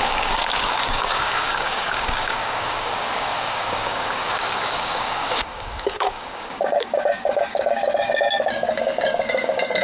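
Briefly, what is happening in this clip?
Hot coffee poured from a blue enamel camp coffee pot into a stainless steel cup, splashing and gurgling, its pitch rising as the cup fills.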